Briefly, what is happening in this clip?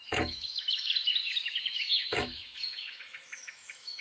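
Small birds chirping and twittering without pause.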